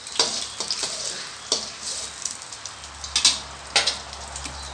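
Beaten eggs sizzling in hot oil in a stainless steel wok, with a metal spatula scraping and knocking against the wok several times as they are stirred. A low hum sets in about three seconds in.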